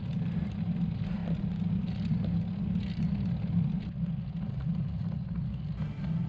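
Steady low rumble of wind on the microphone and tyre noise from a road bike riding on asphalt.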